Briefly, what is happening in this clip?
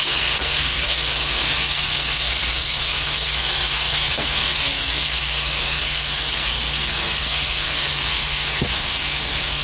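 Floured lamb chops sizzling steadily in hot oil in a nonstick skillet as they brown over medium heat, with a few sharp clicks of a metal meat fork against the pan as the chops are turned.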